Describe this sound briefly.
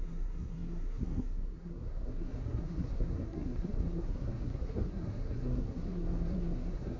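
Hummer H2's V8 engine running steadily as the truck crawls along a dirt trail, with wind buffeting the microphone.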